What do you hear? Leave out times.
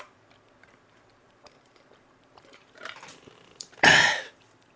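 A person drinking in long gulps from a plastic mug, with faint swallowing clicks.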